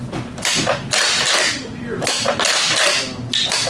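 Remington 870 pump-action shotgun in a Bullpup Unlimited polymer stock being racked several times with dummy rounds: quick sharp metallic clacks as the slide is worked back and forth in repeated strokes. The pump is worked hard, since this conversion needs an aggressive stroke to cycle.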